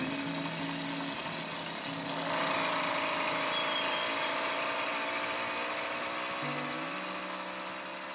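Two-stroke Firestorm 80 motorized-bicycle engine running on the move, louder from about two seconds in, then fading out near the end.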